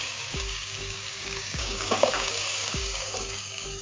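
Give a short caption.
Sliced onions dropped into hot spiced oil in a nonstick pot, sizzling loudly at once and slowly settling as they are stirred with a wooden spatula.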